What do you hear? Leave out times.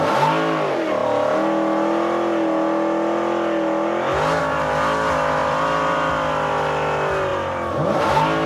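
Supercharged Hemi V8 of a Dodge Challenger SRT Demon 170 running at held revs.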